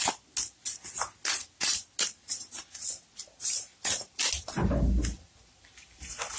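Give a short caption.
A deck of tarot cards being shuffled by hand.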